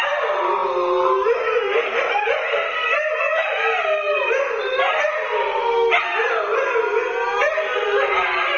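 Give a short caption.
Several Siberian huskies howling together, their overlapping voices gliding up and down in pitch without a break.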